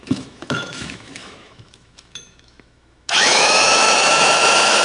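A few light clicks, then about three seconds in a freshly rewired corded reciprocating saw (Sawzall) switches on with a quickly rising whine and runs steadily at full speed, running free without cutting.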